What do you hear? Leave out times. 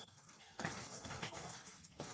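Gloved punches landing on a hanging heavy punching bag in a quick, irregular run of thuds, with a couple of short high squeaks among them.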